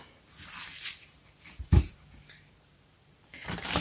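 Tarot cards being handled: a single sharp tap about two seconds in, then a quick run of card shuffling starting near the end.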